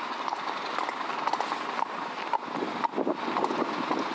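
A Highland pony's hooves clip-clopping on a road at a brisk walk, the strikes coming irregularly over a steady rushing noise.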